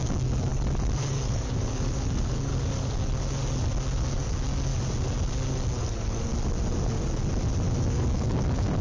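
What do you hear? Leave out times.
Quadcopter drone's electric motors and propellers running loudly and steadily, heard from the drone's own microphone: a low hum with a high whine over it and some wind buffeting.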